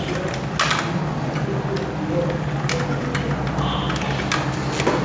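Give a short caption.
Scattered sharp plastic clicks and taps as a Mitsubishi air conditioner's indoor control circuit board is worked free of its plastic housing and clips.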